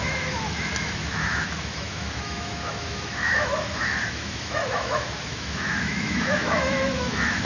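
Crows cawing in several separate bunches of harsh calls, over steady background noise.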